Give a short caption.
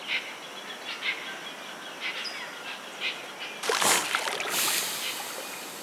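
Wetland ambience with scattered short bird chirps over a steady hiss.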